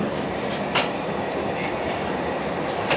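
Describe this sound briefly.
Dm7 'Lättähattu' diesel railcar running, heard on board.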